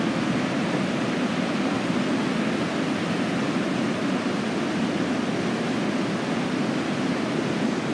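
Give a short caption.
Steady rushing whitewater of the Niagara River rapids, an even noise with no breaks.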